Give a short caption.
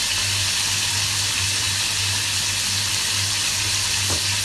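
Hot oil sizzling steadily in a frying pan, with a low hum beneath and a few faint pops.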